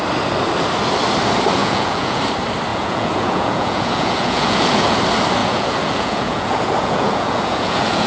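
Steady rush of choppy sea water with wind buffeting the microphone, and one brief knock about one and a half seconds in.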